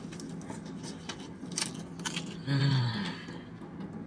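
Crisp fried-chicken crust crunching as a bite is chewed, a run of short crackling crunches close to the mouth. About two and a half seconds in comes a short appreciative hum.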